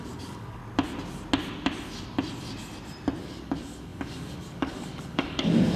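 Chalk writing on a blackboard: a string of about nine short, sharp taps and scratches, irregularly spaced, as letters are written.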